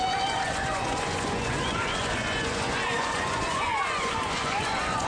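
Several people shouting and calling, with short rising and falling cries, over a constant loud rumbling noise as an ox-drawn racing cart and galloping horses pass.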